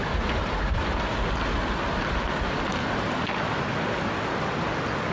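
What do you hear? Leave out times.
Steady hiss of water around flooded ground, with scattered sharp taps.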